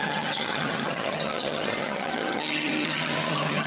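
A basketball being dribbled on a hardwood court during play, its bounces faint over the murmur of an arena crowd.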